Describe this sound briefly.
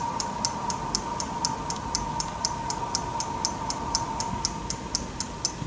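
The small weight-driven pendulum clock held by a Karl Griesbaum whistler automaton ticking with fast, even ticks: the serviced clock movement running.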